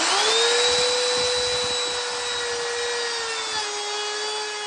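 Handheld electric router spinning up to a steady high whine and running as it routs a wooden board; its pitch drops slightly about three and a half seconds in.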